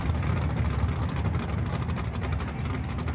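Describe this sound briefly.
Drag car engine revving hard through a burnout, its wheels spinning and throwing tire smoke.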